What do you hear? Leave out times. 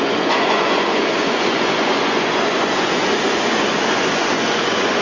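R32 subway train pulling into the station.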